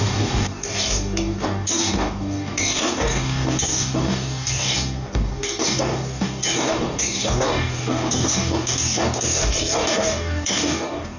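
Metal spatula stirring prawns frying in a kadai (wok), with repeated clinks and scrapes of metal on the pan over light sizzling of oil.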